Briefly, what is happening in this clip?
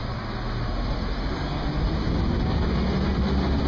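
Ferrari sports car engine running at low speed as the car rolls slowly past, a steady low rumble.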